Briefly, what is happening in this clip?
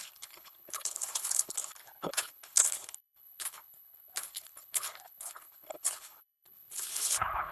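Plastic marker pens clattering and rattling against each other as they are dropped in a pile and pushed around on a sketchbook on a wooden table: irregular clicks and rattles.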